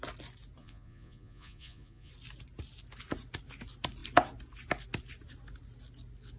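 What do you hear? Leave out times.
Hands pressing and patting raw ground beef into burger patties: a string of soft, wet smacks and small clicks.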